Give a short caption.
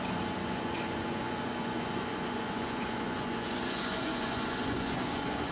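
R46 subway train pulling out of the station.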